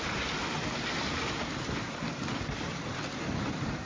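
Dog sled gliding over snow: a steady rushing hiss of the runners on the snow, mixed with wind across the microphone, swelling a little in the first second or so.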